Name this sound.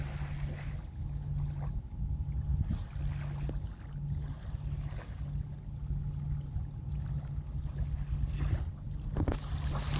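river water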